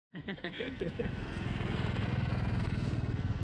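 A motorcycle engine running with a fast, even beat, starting abruptly about a third of a second in and growing a little louder over the next two seconds. A few words from a voice come in near the start.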